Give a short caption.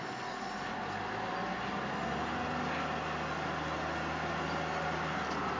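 Large Volvo wheel loader with a log grapple, its diesel engine running steadily as it drives with a load of logs.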